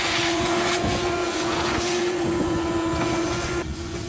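Shop vacuum running with a steady whine and the rush of air through its hose as it sucks dirt off a truck cab floor; the rushing air drops away near the end while the motor keeps running.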